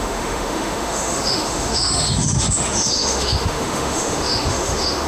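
Small songbirds chirping, with quick, high, downward-sliding notes from about half a second in, over a low rumble of outdoor background noise.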